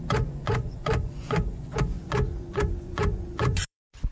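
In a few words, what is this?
turn signal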